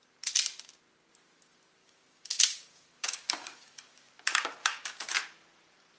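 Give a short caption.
Hand tools working on an ATV's headlight mount as a set screw is tightened: a string of irregular scrapes, clicks and rattles.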